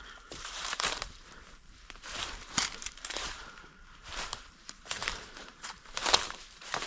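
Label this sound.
footsteps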